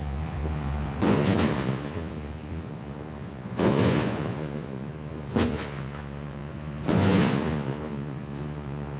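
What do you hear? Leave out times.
Black Cat 'Tiger Tails' fireworks cake firing.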